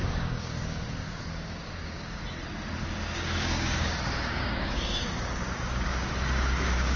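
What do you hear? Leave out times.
Road traffic: vehicles passing with a low engine rumble.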